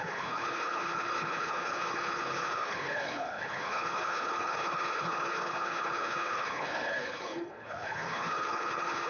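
Servo motor driving the table of a CNC-converted FKM350 milling machine through three traverse moves. Each move is a whine that rises in pitch as the axis speeds up, holds steady, then falls as it slows to a stop.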